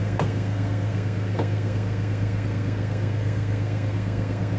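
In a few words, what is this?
boat engine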